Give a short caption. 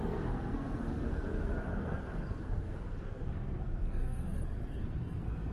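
Road traffic noise: a steady rumble of passing cars and buses.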